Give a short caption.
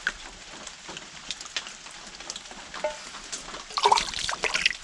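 Steady rain falling and dripping on wet leaves and the cabin roof: a dense even hiss full of small drop ticks.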